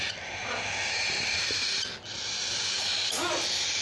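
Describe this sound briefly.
Young cockatiel chicks giving raspy, hissing begging calls.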